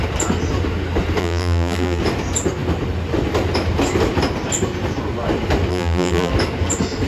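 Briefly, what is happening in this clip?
JR East E257 series 2000-subseries electric multiple unit pulling out of the station and rolling past at low speed. Its wheels click over rail joints and points, more often as it gathers speed, over a steady rumble.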